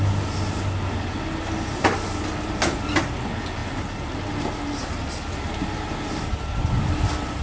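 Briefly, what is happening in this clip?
Tow truck engine running steadily while it winches a car out of a swimming pool, with several sharp knocks and clanks.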